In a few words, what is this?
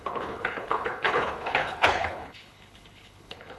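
saw chain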